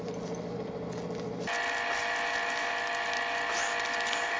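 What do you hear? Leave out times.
Plastic bag crinkling and rustling as a small bag corner of flash powder is handled and fastened onto a fuse, with scattered light clicks.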